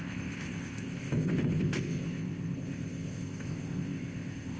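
Crowd noise filling a college wrestling arena, a steady rumble of many voices. About one and a half seconds in there is a short louder burst with a couple of sharp cracks.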